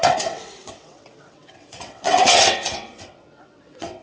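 Metal parts clanking and clinking as they are handled, a few sharp knocks that ring briefly; the loudest clank comes a little past halfway through.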